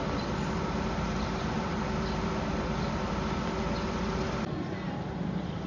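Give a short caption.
Outdoor street ambience.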